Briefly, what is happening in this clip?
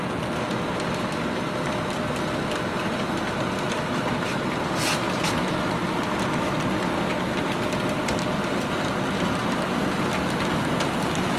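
HO scale model trains rolling on the layout's track: a steady rattling rumble of many small wheels on rail, with scattered sharp clicks as wheels cross rail joints and turnouts.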